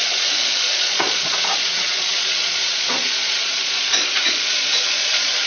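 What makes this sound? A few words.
frying vegetables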